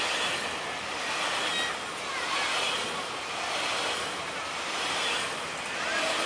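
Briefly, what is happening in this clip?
Freight train of enclosed wagons rolling past close by behind an HXD1B electric locomotive.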